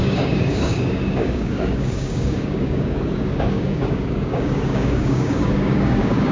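Bombardier R142 subway train running past along the platform: a steady rumble of steel wheels on rail with a low electric motor hum, a few clicks over rail joints and brief faint squeals.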